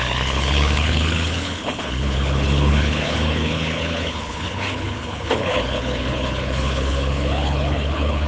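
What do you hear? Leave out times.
Diesel engine of a bobtail semi-truck tractor drag racing.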